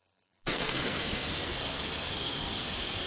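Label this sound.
camera hiss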